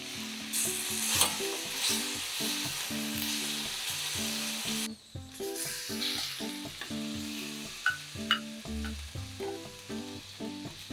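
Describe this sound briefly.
Chunks of green pepper sizzling in hot oil in a frying pan as they are stir-fried. The sizzle starts loud as they hit the pan and dips briefly a few times, with a few sharp taps against the pan.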